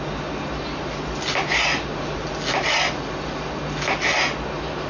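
A kitchen knife slicing carrot into julienne strips on a cutting board: three slow cuts, each a sharp tap of the blade followed by a short slicing swish.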